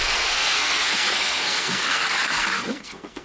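A cardboard box sliding up off a tight-fitting styrofoam packing block: a steady, hissing scrape of cardboard rubbing on foam that stops about two and a half seconds in.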